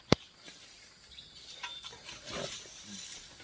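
A sharp click about a third of a second in, then a few faint, short animal calls from a herd of gaur (Indian bison) in the second half.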